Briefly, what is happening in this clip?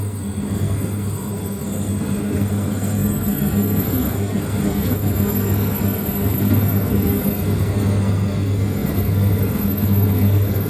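Empty iron ore wagons rolling past on their bogies, steel wheels on the rails giving a low rumble that swells and fades unevenly.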